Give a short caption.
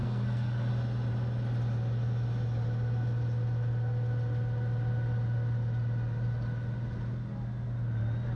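Komatsu bulldozer's diesel engine running steadily and loudly.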